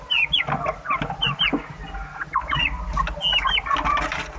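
Young chicken chicks peeping: a run of short, high chirps, a few each second, some sweeping up in pitch and some down, with a few faint knocks among them.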